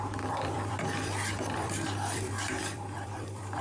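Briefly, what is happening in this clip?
Wooden spoon stirring a thick raspberry and chia seed jam mixture in a metal saucepan, with irregular scrapes and knocks against the pan over a steady low hum.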